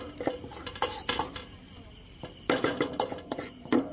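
Metal spoon clinking and scraping against a bowl while stirring a wet chili-ginger-garlic marinade, in irregular sharp clinks that ring briefly. Crickets chirp steadily behind.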